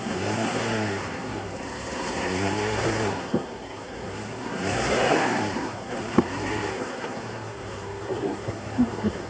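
Jeep Cherokee engine running and revving up and easing off about three times as the SUV is driven onto a plastic whitewater boat. There are two sharp knocks, one near the middle and one about two-thirds of the way through.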